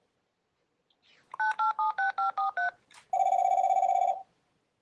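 A phone call being placed: seven quick touch-tone keypad beeps, each two tones at once, a click, then one trilling telephone ring about a second long.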